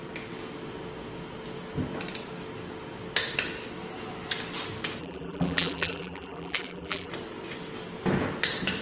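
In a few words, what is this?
wrench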